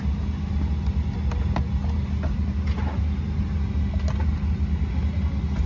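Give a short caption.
Steady low cabin drone inside a Boeing 737-800.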